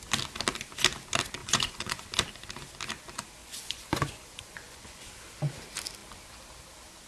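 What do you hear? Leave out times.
A small Phillips screwdriver turning out the screws that hold a laptop screen to its hinge brackets.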